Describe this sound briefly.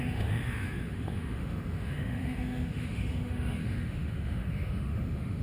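Distant electric RC foam plane's motor and propeller whine, gliding up and down in pitch as the plane flies overhead, over a steady low rumble.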